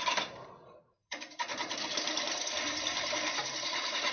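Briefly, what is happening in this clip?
A turning tool, such as a bowl gouge, cutting a spinning blank of green cedar on a wood lathe in three passes.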